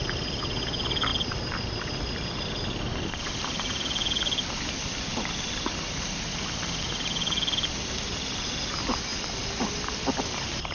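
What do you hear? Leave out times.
Night insects trilling in short, repeated pulsed chirps, with faint scattered clicks and rustles of wild boar moving over leaf litter, heard through a trail camera's microphone. The background shifts abruptly a few times.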